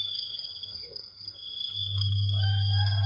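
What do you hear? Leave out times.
A morning chorus of crickets and cicadas.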